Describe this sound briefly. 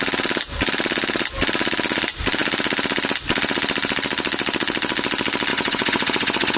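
KWA MP7 gas blowback airsoft submachine gun dry-firing on full auto with an empty magazine, the bolt cycling in rapid clicks. Several short bursts come first.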